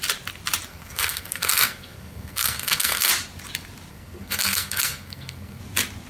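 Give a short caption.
A plastic 4x4 speedcube, a Cosmic Wuque M, being turned fast by hand: quick flurries of clicking, clacking layer turns with short pauses between them.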